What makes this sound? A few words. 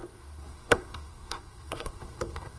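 hand tools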